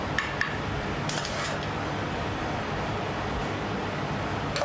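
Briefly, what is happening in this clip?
Metal spatula clinking and scraping against a skillet and a serving plate as fish in clam sauce is spooned out, over a steady kitchen background hum.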